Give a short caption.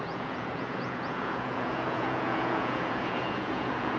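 WDP 4B diesel locomotive's EMD 16-cylinder two-stroke engine running under power as the train approaches, a steady drone that grows gradually louder.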